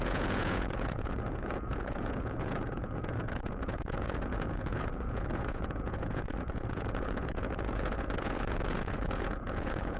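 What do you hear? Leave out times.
Tractor engine running loud and steady as it drives, pushing snow with a side-mounted wing plow.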